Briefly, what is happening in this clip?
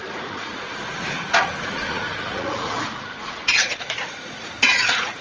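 Metal spatula working food in a wok.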